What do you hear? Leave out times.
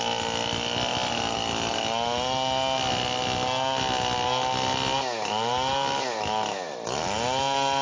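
Stihl MS 070 two-stroke chainsaw cutting through a kapok log. The engine comes in suddenly at full throttle, and its pitch sags and recovers again and again as the chain loads up in the wood and frees.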